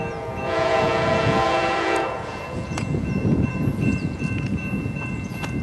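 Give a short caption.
Amtrak Southwest Chief passenger train.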